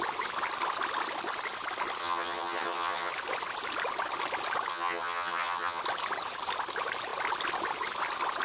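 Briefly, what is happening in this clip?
Fish-tank water trickling and splashing steadily, as water from the tank's filter or aeration runs back into it, with a fine crackle.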